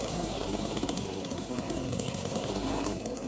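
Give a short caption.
Stihl MS170 two-stroke chainsaw running at high revs with its bar pinched and stuck in a log.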